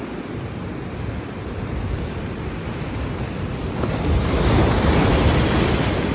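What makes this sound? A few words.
ocean surf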